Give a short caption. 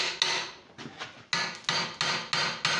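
A 1-pound ball peen hammer striking the red-hot corner of a steel bar clamped in a vise.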